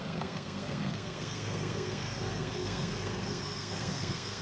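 Cordless DeWalt combination drill running steadily with a flat (spade) bit, boring into a wooden sheet; a high whine joins the motor noise about one and a half seconds in.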